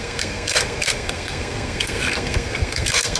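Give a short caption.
Scattered light metallic clicks and taps.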